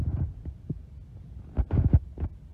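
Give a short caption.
Handling noise from a handheld phone or camera carried while walking: irregular soft low thumps and rubs, with a few sharper knocks, over a low steady hum.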